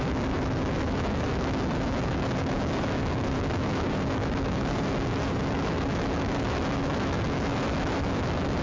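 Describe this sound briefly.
Motorcycle cruising at highway speed: a steady engine drone under heavy wind and road noise on the microphone.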